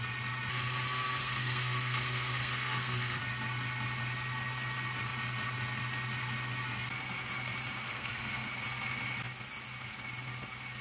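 Lego Technic electric motor driving the timer's gear train, a steady whirring with gear noise. Its level and pitch shift abruptly several times.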